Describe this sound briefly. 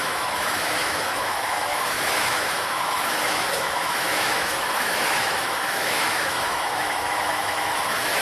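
Yamaha XT660R's single-cylinder four-stroke engine running through its stock exhaust, idling with a mechanical chatter.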